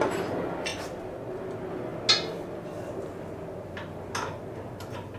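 Metal parts and tools being handled, giving a few sharp clinks and knocks, the loudest a clank a little over two seconds in.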